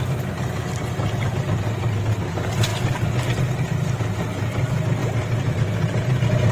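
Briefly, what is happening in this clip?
Fishing boat's engine running steadily.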